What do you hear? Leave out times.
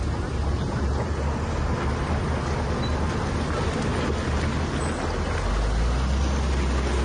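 Shantui bulldozer working, its diesel engine running with a deep, steady rumble. A few sharp knocks come through.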